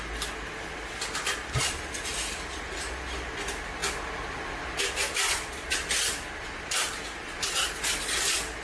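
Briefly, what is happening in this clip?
A sheet of paper slid and tugged between a 3D printer's nozzle and its glass bed to check the gap while levelling the bed by hand.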